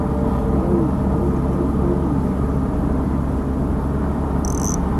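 Steady low engine drone with an even hum, unchanging, plus a brief high-pitched buzz about five seconds in.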